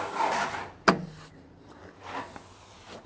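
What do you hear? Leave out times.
Steel trowel scraping and smearing cement tile adhesive across a concrete wall in about four long strokes.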